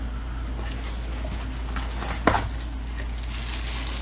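Packaging being handled: a foam sheet lifted out of a cardboard box and a tissue-paper-wrapped dashcam taken out, with light rustling over a steady low hum. One sharp click or knock comes about two and a half seconds in, and the paper rustles more near the end.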